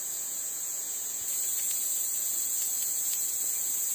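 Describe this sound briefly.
Steady, high-pitched chorus of forest insects droning without a break.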